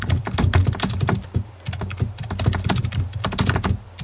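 Computer keyboard typing: quick, irregular clicks several times a second, with a short lull about one and a half seconds in.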